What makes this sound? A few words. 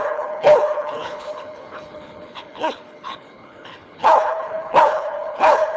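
dog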